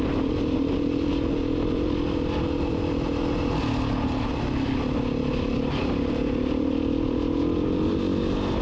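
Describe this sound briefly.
An engine running steadily at constant speed.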